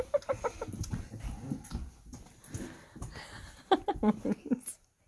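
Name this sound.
child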